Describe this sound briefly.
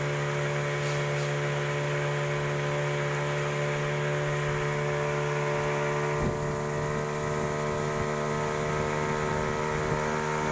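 Small boat's outboard motor running steadily at cruising speed, one unchanging drone, with water rushing along the hull.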